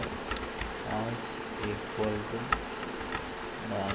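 Computer keyboard being typed on: about ten separate keystroke clicks at an uneven pace. Under them runs a faint, low buzzing hum whose pitch wavers.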